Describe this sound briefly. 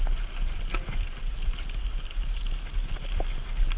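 Mountain bike riding over a rocky gravel singletrack: tyres crunching over stones, with frequent sharp rattles and knocks from the bike over the bumps. A steady low wind rumble on the camera's microphone runs underneath.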